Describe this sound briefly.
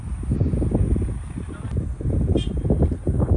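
Wind buffeting an outdoor microphone, a gusty low rumble that rises and falls in strength, over a faint steady high hiss.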